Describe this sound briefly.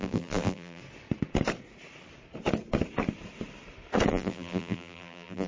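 Rifle fire from M4-type carbines on a firing line: many sharp shots in quick strings of several.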